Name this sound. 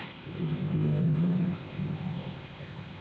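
motor hum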